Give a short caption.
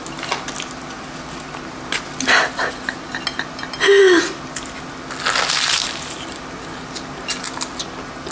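Close-miked eating of a flaky puff-pastry apple pie.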